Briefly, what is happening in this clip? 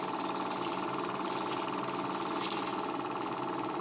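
Home-movie film projector running steadily, a constant mechanical clatter and whir from its motor and film-advance mechanism.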